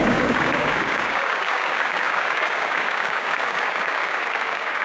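Audience clapping: a steady patter of many hands, easing off slightly toward the end.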